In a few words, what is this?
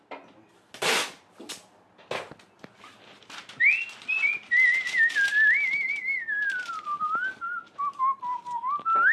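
whistling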